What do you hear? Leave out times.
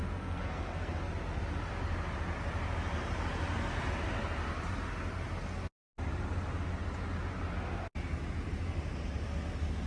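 City street traffic.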